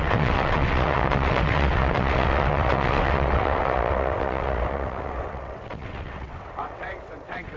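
Artillery fire from howitzers: a sharp blast, then a continuous heavy rumble of gunfire and shell bursts that fades away after about five seconds.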